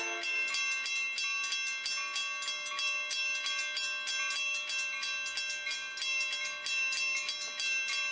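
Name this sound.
train horn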